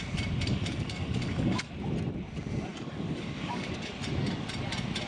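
Antique stationary gas engines running, a rapid, uneven mechanical clicking over a low rumble, with a sharp clack about one and a half seconds in.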